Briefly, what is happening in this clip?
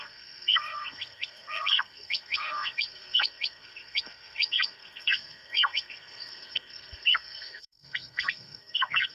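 Common quail calling: many short, sharp notes in quick irregular runs, over a steady high-pitched drone.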